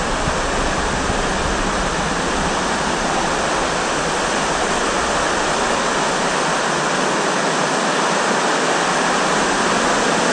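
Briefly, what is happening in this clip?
Steady rush of running water from water slides, growing gradually louder.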